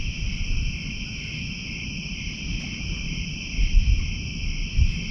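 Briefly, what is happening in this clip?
Night insect chorus: crickets keep up a steady high trill throughout.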